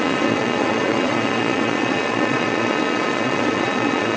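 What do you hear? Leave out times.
Takisawa TC-4 CNC lathe running steadily: an even mechanical din with several constant high-pitched whines over it.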